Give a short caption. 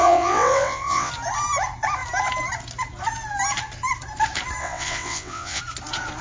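Several Rottweiler puppies whining together, many short high cries overlapping and rising and falling in pitch, with scattered light clicks.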